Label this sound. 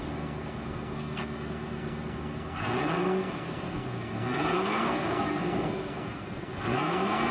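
car engine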